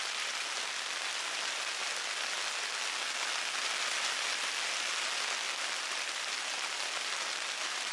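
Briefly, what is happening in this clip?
Steady rain falling on a tent's fabric, an even, dense hiss of drops that holds the same level throughout.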